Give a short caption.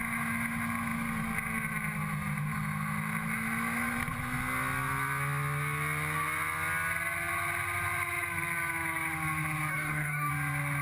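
Sport motorcycle engine running at speed on track, with steady wind rush. The engine pitch sags and climbs slowly.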